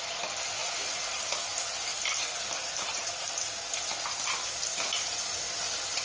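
Wet ground onion-ginger-garlic masala paste sizzling as it lands in hot oil in a kadai. The hiss starts suddenly and holds steady, with scattered crackles and pops.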